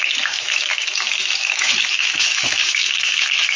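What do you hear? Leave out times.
Pieces of tilapia and knifefish frying in hot oil in a pan.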